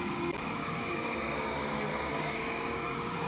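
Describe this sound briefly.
Upright bagless vacuum cleaner running on carpet: a steady, high motor whine whose pitch dips briefly now and then.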